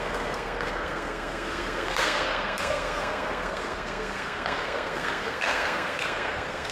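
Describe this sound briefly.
Ice hockey play in a rink: irregular sharp clacks and thuds of sticks, puck and boards over a steady hiss of skates and crowd.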